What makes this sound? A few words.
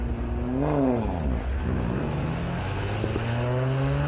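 drag car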